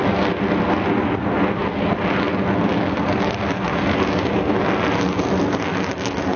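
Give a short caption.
Four F/A-18 Hornet jets flying a diamond-formation loop overhead.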